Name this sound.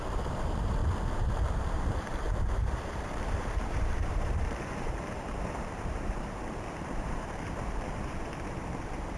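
wind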